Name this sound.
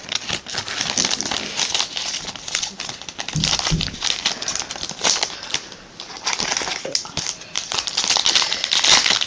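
foil wrapper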